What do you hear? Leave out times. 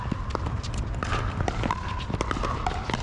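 Pickleball rally.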